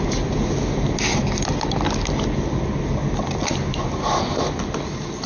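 A few light clicks and taps of hard plastic parts of a toy RC vehicle chassis being handled, over a low hum.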